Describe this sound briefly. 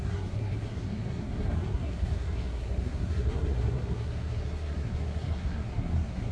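Cabin sound of a Hyundai New Super Aero City city bus under way: its CNG engine and the road rumble run steadily.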